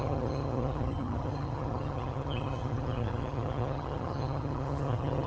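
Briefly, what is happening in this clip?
Outdoor ambience: a steady low rumble and hum, with several short, high bird chirps scattered through it.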